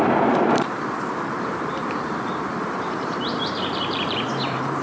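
An approaching electric commuter train running loud, cut off abruptly just under half a second in. After that, quiet outdoor background with a brief cluster of bird chirps and a low steady hum starting near the end.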